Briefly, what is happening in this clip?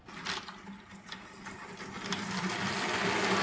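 A radio-controlled Bachmann Jubilee Class OO gauge model locomotive running along the track: the whir of its motor and wheels on the rails.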